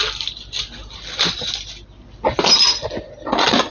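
Metal hand tools clattering and scraping as someone rummages through them for a pair of pliers, in a few short bursts.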